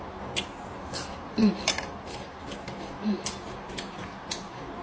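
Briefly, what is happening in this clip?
Close-up eating sounds: irregular crisp clicks and wet smacks of chewing raw petai (stink beans) and raw vegetables, with a couple of brief hums of pleasure.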